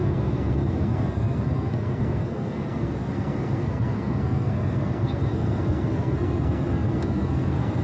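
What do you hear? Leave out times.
Steady engine drone and road noise heard inside a lorry's cab while driving, with a low hum that holds even throughout.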